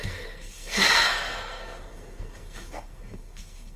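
A person's long breathy sigh about a second in, fading out over about a second, with a few faint taps of tarot cards being turned over on the table.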